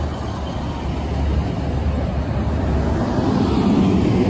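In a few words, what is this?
train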